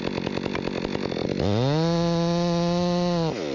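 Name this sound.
chainsaw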